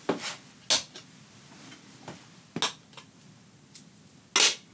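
MagMod magnetic light modifiers snapping onto speedlight flash heads: a series of sharp clicks a second or two apart, the one near the end the loudest.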